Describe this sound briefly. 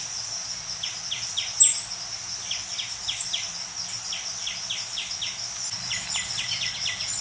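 Forest ambience.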